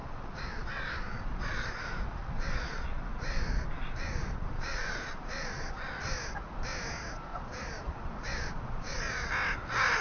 When I arrived at the Crows's Tavern ...
BC, Canada, 17 December 2013, 09:45